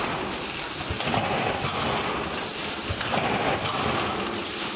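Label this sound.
packaging machine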